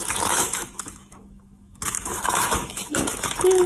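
Aluminium foil crinkling and rustling as it is handled and pulled about over a cake tin, breaking off for under a second partway through.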